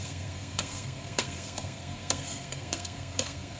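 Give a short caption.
Boiled sweet corn kernels being stirred into sizzling onion-capsicum masala in a wok with a steel slotted spatula: a steady sizzle with irregular sharp clinks of the spatula against the pan.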